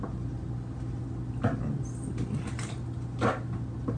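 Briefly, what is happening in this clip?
A deck of tarot cards being shuffled by hand: soft rustling and sliding of cards.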